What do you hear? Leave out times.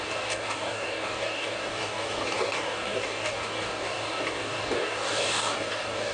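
Steady low electrical hum with a few constant tones.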